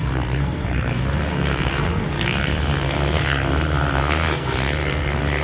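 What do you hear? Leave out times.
Small two-bladed helicopter flying overhead, its rotor giving a steady, rapid low chop.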